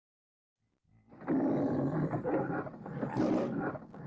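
A lion's roar for a parody of the MGM lion logo, starting about a second in and running as two long, loud roars with a short dip between.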